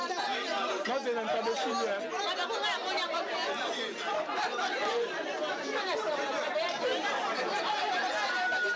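Crowd chatter: many people talking over one another at once, a steady hubbub of overlapping conversation with no single voice standing out.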